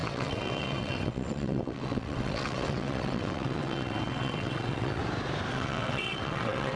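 Dense motorbike and scooter traffic running past, engines and tyres in a steady mix, with short horn beeps three times.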